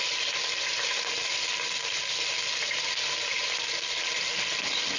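Garlic paste frying in hot oil in a non-stick pot: steady sizzling with fine crackles, and a brief louder sound near the end.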